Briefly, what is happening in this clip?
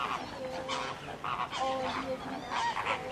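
A chorus of waterfowl calling: geese honking over and over.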